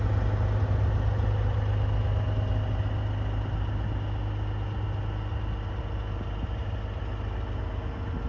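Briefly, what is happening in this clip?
Cat 6NZ (C15) inline-six diesel engine of a Western Star 4900SB truck idling steadily.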